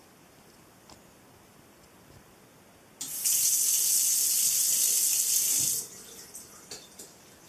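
Oras Electra 6330F touch-free faucet switching on when the cat's head reaches its sensor: water hisses from the spout into the sink, along with the faucet's noisy valve, for about three seconds, then shuts off abruptly.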